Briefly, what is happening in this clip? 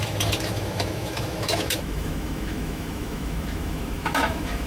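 Small metal parts of a miniature stainless steel stove clicking and tapping as they are set in place, a dozen or so scattered light clicks.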